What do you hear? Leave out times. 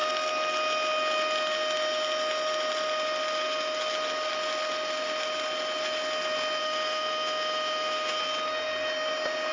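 Stick-welding arc on a 6013 electrode crackling steadily as a zigzag weave bead is run on flat steel plate.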